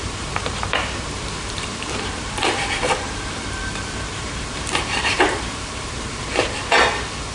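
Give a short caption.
Kitchen knife slicing raw pheasant meat off the carcass on a wooden cutting board: irregular sharp taps and clicks of the blade against the board, a few at a time with pauses between.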